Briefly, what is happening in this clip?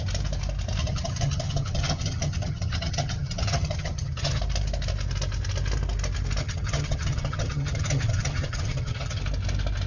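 1987 Chevrolet K10 pickup's carbureted engine idling steadily. It is warming up on its first run after a blown head gasket was replaced.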